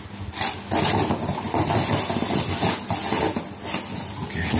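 Cardboard box and plastic packaging being handled, rustling and scraping irregularly, with a sharp click near the end.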